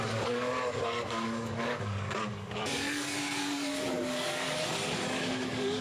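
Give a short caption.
4x4 SUV engines revving hard under load as they climb sand dunes.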